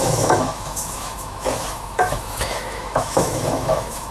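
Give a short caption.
Wooden spatula stirring flaxseeds as they dry-roast in a nonstick pan: a soft rustling scrape of the seeds being pushed around.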